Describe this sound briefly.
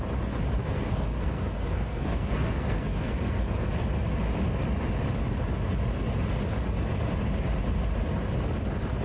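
Waterfall: falling water making a steady, loud rushing noise, heaviest in the low end.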